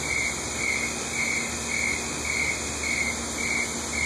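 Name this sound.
cricket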